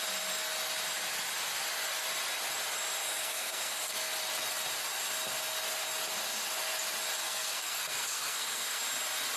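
Dashclean K31 single-phase industrial dust extractor running at full suction through a floor tool drawn over concrete. It makes a steady rush of air with a constant high whine.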